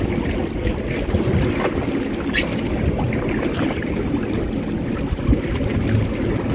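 Boat running across choppy sea: water rushing and slapping along the hull under a steady drone from the Yamaha outboard, with wind buffeting the microphone.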